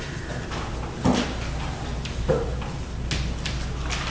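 Chalk writing on a chalkboard: short sharp taps and scratches of the chalk stick as letters are formed, starting about three seconds in, after a couple of isolated soft knocks.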